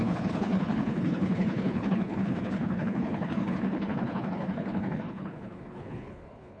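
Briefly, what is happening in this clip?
Steam locomotive's whistle sounded in one long chord-like blast, dipping briefly in pitch and coming back up, as the engine approaches.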